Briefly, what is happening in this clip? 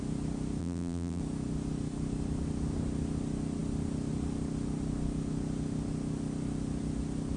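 Steady low electrical hum with faint hiss and no distinct events, typical of the recording noise on an old VHS home-video tape.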